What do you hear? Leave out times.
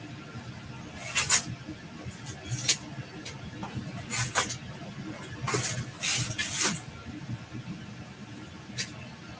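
Craft knife cutting through a laminated vinyl print on foam board: faint, irregular scratchy strokes, some longer scraping passes and a few sharp clicks.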